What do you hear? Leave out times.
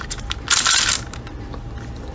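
Xiaomi Giiker i3 smart cube being turned by hand: quick plastic layer turns, each a short rasping click, coming in three main bursts with a few lighter clicks between.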